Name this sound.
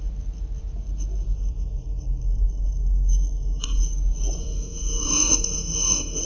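pen writing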